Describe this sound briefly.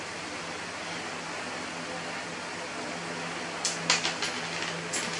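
Steady hum and hiss of an electric fan running in a small room.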